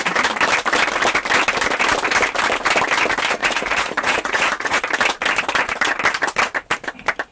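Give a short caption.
Audience applauding.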